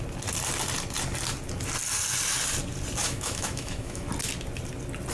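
Small plastic bags of diamond-painting drills crinkling and rustling as they are handled, with scattered small clicks and a longer, denser rustle about two seconds in.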